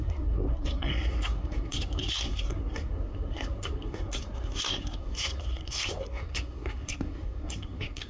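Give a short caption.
Close-up eating sounds: a person chewing mouthfuls of rice and chicken curry, with frequent wet mouth clicks and smacks, over a low steady hum.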